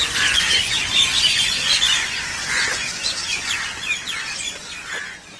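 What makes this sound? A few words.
birds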